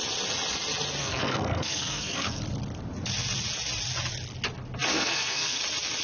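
Cordless electric ratchet running in several spells of a second or two with short breaks, its motor and gears whirring as it spins out a 10 mm bolt.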